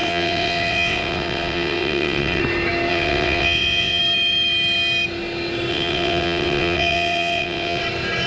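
CNC router spindle running with a steady whine while its bit cuts a path through a thick softwood board. Higher tones come and go several times as the cut loads and eases. The feed rate is too fast for the cut.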